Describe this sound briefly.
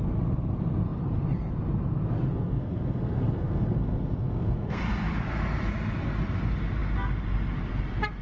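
Steady low rumble of a car's engine and tyres heard from inside a moving taxi, through several cuts.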